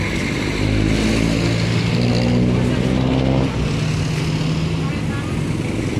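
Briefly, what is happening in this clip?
A motorcycle engine running.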